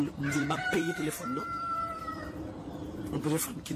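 A rooster crowing once, a single long call of about two seconds, under a man talking.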